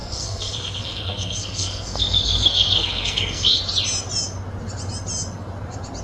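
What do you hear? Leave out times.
Birds chirping in short, repeated high phrases.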